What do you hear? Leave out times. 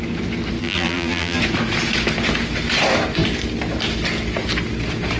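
A beagle moving and searching around a plant stand: faint, scattered light pattering and rustling.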